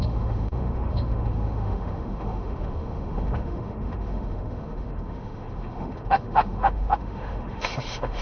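Steady low rumble of engine and road noise inside a car as it slows, then four quick honks of a car horn a little past the middle.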